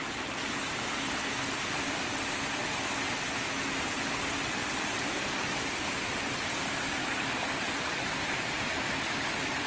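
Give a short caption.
A steady hum with quiet hall noise.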